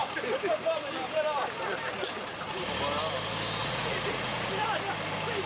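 Off-road 4x4's engine running. About two and a half seconds in, its low note rises a little and then holds steady, with voices over the first half.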